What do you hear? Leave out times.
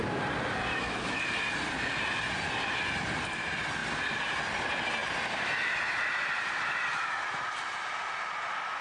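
Train passing over a level crossing, wheels clattering on the rails.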